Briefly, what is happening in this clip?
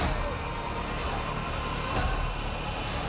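Dense trailer soundtrack: a loud low rumble under a few steady tones.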